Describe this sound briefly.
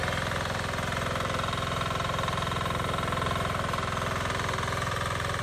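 Single-cylinder Weima diesel engine of a BSR 1100 BE walk-behind tiller running steadily under load as its rotary tines work through the soil.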